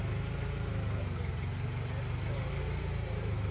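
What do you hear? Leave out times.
Forklift engine running at a steady low hum while its forks lift a loaded grape bin off a trailer.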